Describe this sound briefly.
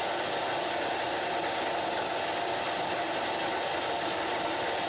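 Metal lathe running with its three-jaw chuck spinning: a steady machine sound with a constant gear whine.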